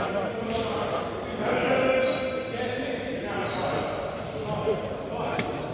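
A basketball bouncing on the court of a sports hall, with two sharp knocks near the end, amid players' voices echoing in the large hall.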